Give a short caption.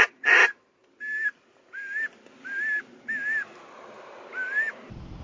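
Waterfowl calling, most likely the hunters' duck calls: runs of loud, quick quacks with short rising whistled notes in between.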